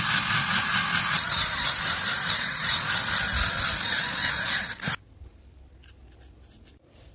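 Electric drill running as a twist bit bores into a plastic phone-charger casing, a loud steady whir that cuts off abruptly about five seconds in. A few faint clicks follow.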